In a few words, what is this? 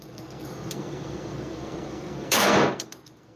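pistol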